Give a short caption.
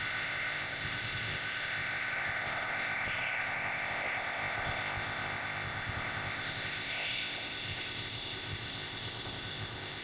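TIG welding arc on an aluminium Harley Twin Cam cylinder head, buzzing and hissing steadily with a constant mains-frequency hum.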